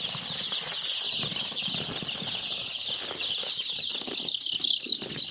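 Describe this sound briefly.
A large flock of three-day-old chicks peeping all together.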